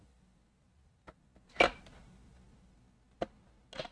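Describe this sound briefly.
Scattered light clicks and taps of multimeter probe tips touching test points on a laptop motherboard, many with a short high chirp, while a short to ground is being traced.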